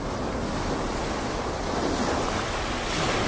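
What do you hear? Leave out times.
Sea surf breaking and washing over a rocky shore.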